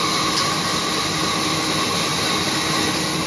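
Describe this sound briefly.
Large sawmill band saw running steadily as a mango wood plank is fed through the blade: a constant whine over a hiss of cutting.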